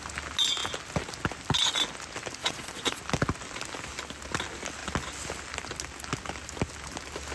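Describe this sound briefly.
Wood campfire crackling and popping in the rain, with scattered drips and a few light clinks.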